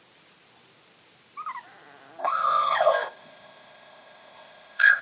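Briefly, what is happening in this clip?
Young puppies whimpering.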